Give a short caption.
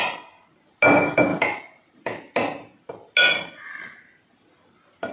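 Metal knife cutting a set biscuit pudding in a glass dish: repeated sharp clinks and scrapes as the blade strikes and drags on the glass, at irregular intervals.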